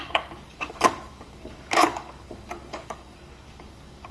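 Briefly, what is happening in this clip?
Scattered clicks, taps and rubbing of hands fitting a gauge and its small metal mounting bracket into a wooden dashboard panel.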